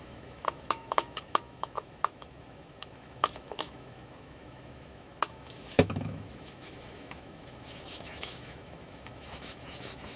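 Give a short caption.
A cloth scrubbing over a laptop motherboard to wipe away leftover soldering flux around the graphics chip: several spells of quick, hissy rubbing strokes.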